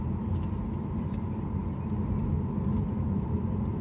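Cabin noise of a Boeing 737-800 taxiing: its CFM56 engines and the airframe give a steady low rumble, with a faint steady tone on top.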